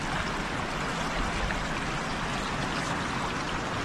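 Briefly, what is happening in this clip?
The shallow, rocky headwaters creek of the Colorado River, running steadily over stones.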